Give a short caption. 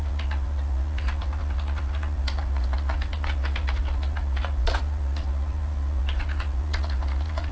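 Typing on a computer keyboard: a run of irregular key clicks as commands are typed into a command prompt, over a steady low hum.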